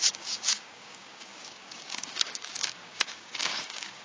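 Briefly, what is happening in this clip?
Plastic shrink-wrap and packaging crinkling and tearing as a compressed coir potting-soil brick is unwrapped by hand, with scattered lighter crackles and clicks later.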